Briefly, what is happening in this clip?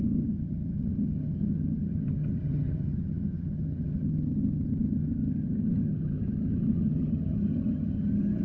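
ATV engine running under way, its note rising and falling a little with the throttle, over a steady low rumble.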